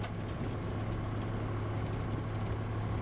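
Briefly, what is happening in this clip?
John Deere 1030's three-cylinder diesel engine running steadily while the tractor moves along towing a baler.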